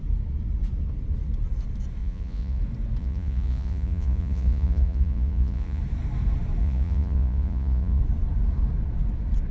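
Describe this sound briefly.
A car driving, with a steady low road-and-engine rumble.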